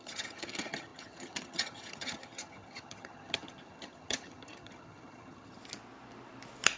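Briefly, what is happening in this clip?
Screwdriver and needle-nose pliers clicking and scraping on a small Nylock bolt and nut as they tighten an RC crawler's upper A-arm.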